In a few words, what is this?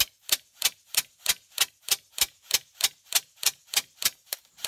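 airsoft gun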